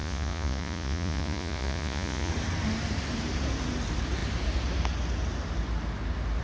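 Steady low rumble of city traffic with wind noise on the microphone.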